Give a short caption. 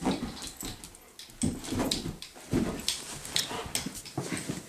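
Dog making excited noises in several short bursts as it chases a laser pointer dot, with sharp clicks in between.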